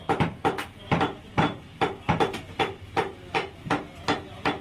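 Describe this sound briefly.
Butcher's cleaver chopping through a goat carcass on a wooden chopping block.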